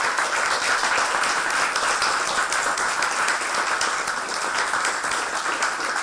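Small audience applauding steadily, a dense patter of many hands clapping.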